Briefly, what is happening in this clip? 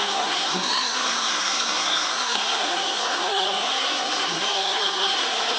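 Milwaukee M18 Fuel cordless brushless chainsaw cutting through a log.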